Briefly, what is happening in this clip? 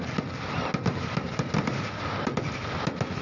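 Fireworks barrage.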